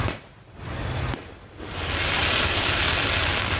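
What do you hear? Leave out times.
Fireworks display.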